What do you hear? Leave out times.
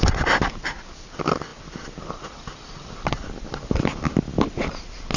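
Irregular knocks, clicks and rubbing from a toddler's hands grabbing and pawing at the camera.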